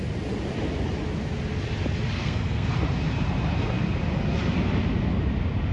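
Twin Rolls-Royce Trent 700 turbofans of an Airbus A330-300 at takeoff power during the takeoff roll, a deep, steady rumble that grows louder as the jet comes past and rotates.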